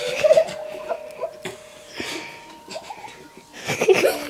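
Children's stifled, breathy giggling, in short hushed bursts that grow louder near the end.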